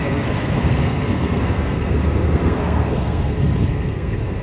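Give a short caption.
Long ore freight train of loaded gondola wagons rolling past, a steady low rumble of steel wheels on the rails.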